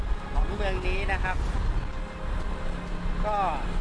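A man's voice speaking a few short phrases over a steady low rumble.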